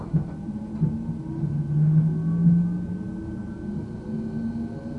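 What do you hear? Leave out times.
Škoda RegioPanter electric multiple unit pulling away from a stop, heard from the driver's cab. Several whining tones from the traction drive climb steadily in pitch as the train gathers speed.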